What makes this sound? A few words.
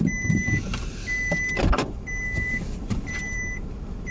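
seatbelt chime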